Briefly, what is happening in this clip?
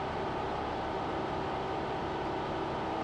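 Cummins ISL9 inline-six diesel engine and Allison automatic transmission of a New Flyer Xcelsior XD40 bus, heard from inside the passenger cabin as the bus drives along. A steady low rumble runs under a whine whose pitch slowly rises and falls with road speed, with a couple of sharp clicks from the cabin.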